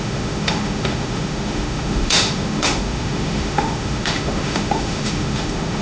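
Wooden stirring stick scraping and tapping inside a small plastic cup of resin: a string of faint, sharp clicks, the loudest two about two and two and a half seconds in, over near silence.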